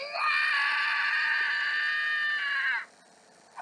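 A child's high-pitched scream, rising at its start, held for about two and a half seconds and cut off sharply, heard through a laptop speaker.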